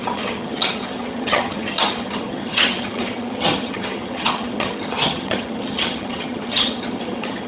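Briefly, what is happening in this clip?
Tarot cards being dealt from the deck and laid down on a cloth-covered wooden table.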